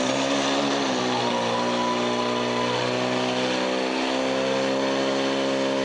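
Portable fire pump engine revving up quickly and then held at high revs, with a small shift in pitch about one and a half seconds in, as it drives water through the attack hoses toward the targets.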